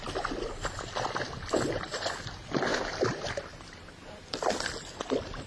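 Short, irregular splashes and sloshing of water as a small hooked largemouth bass thrashes at the surface while it is reeled to the boat.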